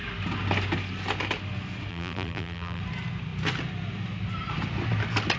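Small cardboard retail boxes being handled and shuffled in a pile, making a few light clicks and knocks as they tap against each other, over a steady low hum.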